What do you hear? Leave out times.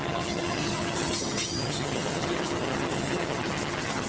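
Double-stack intermodal container well cars rolling past at speed: a loud, steady rumble of steel wheels on rail, with clicks from the wheels over the rail joints and occasional faint high squeals from the wheels.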